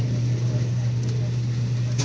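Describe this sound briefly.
A steady low hum from a running machine.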